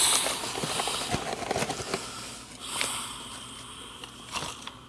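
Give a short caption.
Cardboard boxes and plastic-wrapped packaging being handled and shifted about: irregular rustling, crinkling and light knocks.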